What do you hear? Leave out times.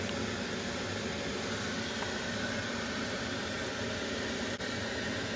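Steady whirring machine noise with a low hum, like a kitchen fan or appliance motor.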